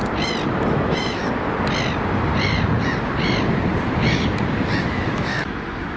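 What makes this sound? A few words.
crow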